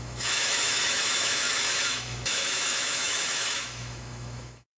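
Pneumatic oil-mist blade lubrication system of a Laguna horizontal bandsaw spraying light oil over the blade, heard as a loud hiss. It comes in two long spurts, the first from about half a second in, the second after a brief break, over a steady low hum, and cuts off suddenly near the end.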